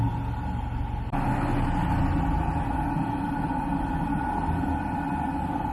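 Steady machine noise with a constant hum, which changes abruptly and grows a little louder about one and a half seconds in.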